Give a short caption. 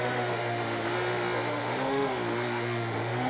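Engine and propeller of a Wrong Way RC Slide 58 aerobatic model plane running steadily in a hover, its pitch wavering slightly up and down with small throttle changes.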